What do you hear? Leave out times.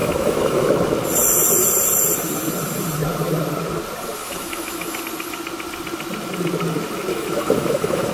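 Underwater sound picked up through a camera housing, with a scuba diver's regulator breathing.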